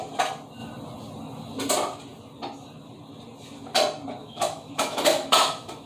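Irregular knocks and clatters of hard plastic being handled: a small plastic hamster carrier and its snap-on lid being moved and shut. The busiest run of knocks comes between about three and a half and five and a half seconds in.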